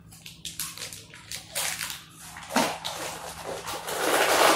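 Clear plastic parts bags rustling and crinkling as hands rummage in a cardboard box, in a run of short crackling bursts that grows loudest near the end.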